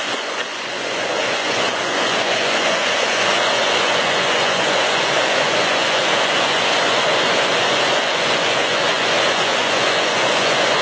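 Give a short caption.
Rainwater rushing down a flight of steps in a steady, loud torrent.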